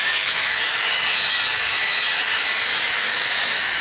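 Angle grinder with no disc fitted, running at reduced speed through a rotary speed regulator: a steady whir with no change in pitch. It begins to die away near the end as the regulator is turned down.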